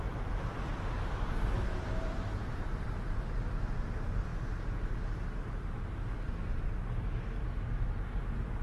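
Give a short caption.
Steady low rumble of a car driving, engine and tyre noise heard from inside the car.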